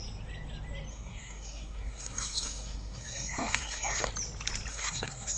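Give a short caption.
Small birds chirping and singing at the waterside over a quiet outdoor background.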